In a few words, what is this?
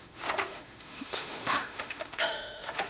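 gas heater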